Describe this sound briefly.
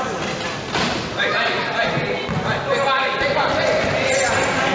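Wheelchair basketball game sound in an echoing sports hall: a basketball dribbled on a wooden court, with players' shouts and calls among some sharp knocks.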